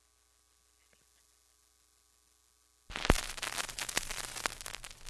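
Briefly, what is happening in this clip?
Steady low hum from the record player and amplifier.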